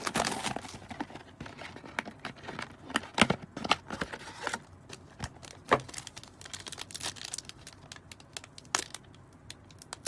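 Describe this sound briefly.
Trading-card packaging being torn open by hand: a cardboard box and foil card packs, the foil ripping and crinkling in irregular bursts.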